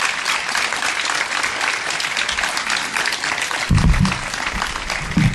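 An audience clapping steadily, with two dull thumps on the microphone, about four seconds in and again near the end.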